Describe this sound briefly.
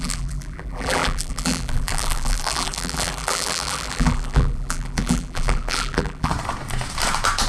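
Plastic wrapper of a trading-card pack crinkled and torn open in irregular rustling bursts, with a few light knocks of cards being handled.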